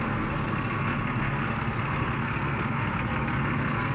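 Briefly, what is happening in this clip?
International 4300 truck's diesel engine running steadily as the truck moves slowly.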